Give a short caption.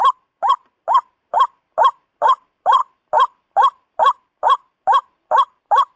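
Bird-lure recording of white-breasted waterhen (ruak-ruak) calls.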